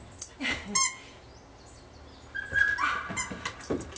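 Australian Shepherd puppy giving a few short, high barks as it jumps for a toy held above it, with light knocks in between.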